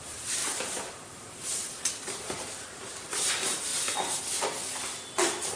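Wrapping paper rustling as hands spread it and smooth it down over a cardboard box: a few short rustles at first, then more steady rubbing and crinkling from about halfway through.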